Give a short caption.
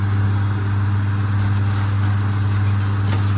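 Electric oven running with a steady low hum and hiss, its fan and heating in operation.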